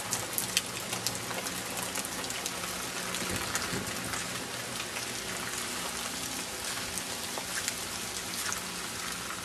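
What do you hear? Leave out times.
Steady rain pattering and dripping, with a constant low hum underneath.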